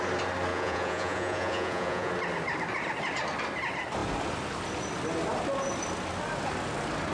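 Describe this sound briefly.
Street traffic with a large vehicle's engine running as a steady low hum, and people's voices over it.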